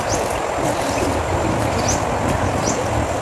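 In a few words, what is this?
bird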